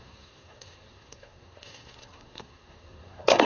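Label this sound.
fruit in basket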